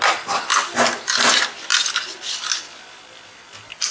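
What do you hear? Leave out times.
Dry scratching and clicking of a small plastic headset casing being handled and worked on close to the microphone.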